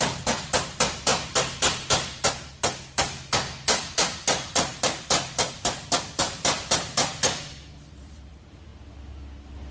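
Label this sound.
hammer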